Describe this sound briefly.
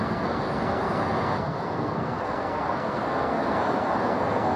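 Diesel locomotives running light, drawing away.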